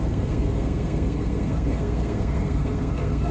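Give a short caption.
Helicopter in cruising flight heard from inside the cabin: the steady drone of the rotor and turbine engine, with a thin steady whine above it.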